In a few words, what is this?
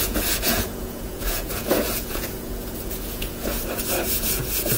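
rubbing cloth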